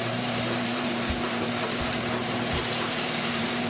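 Electric garage door opener running as the sectional door closes: a steady motor hum and rattle, with a few soft knocks spaced under a second apart.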